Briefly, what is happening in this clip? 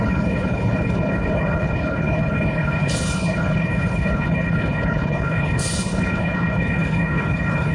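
A freight train rolling past with a steady rumble of wheels and cars, along with the diesel engine of a Kansas City Southern GE locomotive working as a distributed-power unit.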